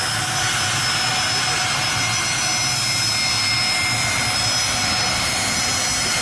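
Gulfstream business jet taxiing, its rear-mounted turbofan engines running at idle: a steady whine of several high tones over an even hiss.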